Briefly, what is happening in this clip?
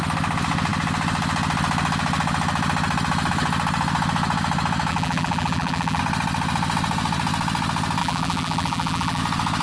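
Single-cylinder diesel engine of a 12–22 hp walking tractor (power tiller) running steadily with a fast, even beat, under load while it drives a rotary tiller through the soil.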